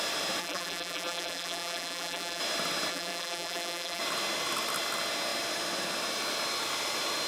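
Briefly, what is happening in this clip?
Electric hand mixer running steadily with a high whine, its beaters whipping cream in a stainless steel bowl, still short of peaks.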